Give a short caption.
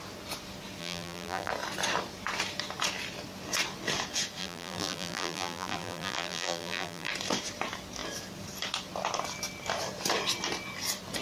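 A sheet of paper being handled and folded: faint, scattered crinkling and rustling with small clicks.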